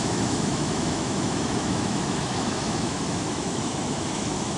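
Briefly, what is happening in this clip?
Big surf breaking and washing up a sandy beach: a steady rush of water noise that swells and eases.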